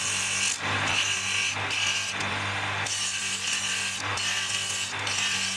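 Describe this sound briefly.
Electric drum sander running, with a bamboo piece pressed against its spinning sanding sleeve in repeated strokes: the abrasive rasps on the wood over a steady motor hum.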